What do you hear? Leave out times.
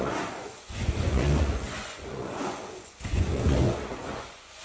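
Rug-cleaning equipment hissing as water is sprayed onto a wool area rug.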